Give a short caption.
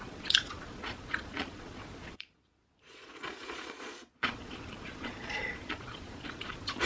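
Eating noodle soup with chopsticks: a string of small clicks of chopsticks against a ceramic bowl, with chewing.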